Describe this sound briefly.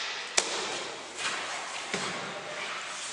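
Books and notebooks being packed into fabric backpacks: continuous rustling with several light knocks and thumps.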